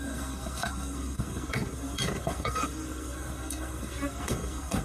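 Cleaver chopping a piece of root on a thick wooden stump chopping block: about eight sharp knocks at an uneven pace, in two clusters with a pause of about a second and a half between them.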